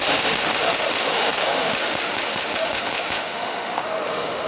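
Airsoft guns firing: a rapid, uneven string of sharp cracks, about six to eight a second, that stops after about three seconds.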